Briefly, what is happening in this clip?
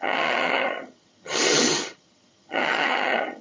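A woman breathing audibly in and out, in quick paced yoga breaths through the cat-cow spine movement.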